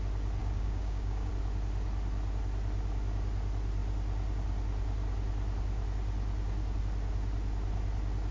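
Loud, steady low electrical hum with a buzzy overtone, unchanging throughout.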